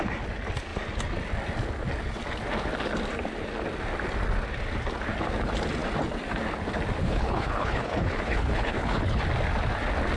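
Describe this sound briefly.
Enduro mountain bike riding down a rocky trail: tyres crunching and clattering over loose stones and the bike rattling, with wind buffeting the microphone.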